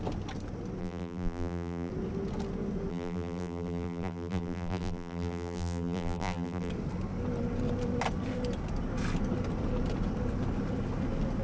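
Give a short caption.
2002 GMC Sonoma ZR2's 4.3-litre V6 running under steady load as the truck drives a dirt trail, heard from inside the cab. A few sharp knocks come through over the bumps.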